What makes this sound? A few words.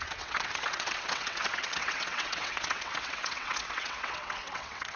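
audience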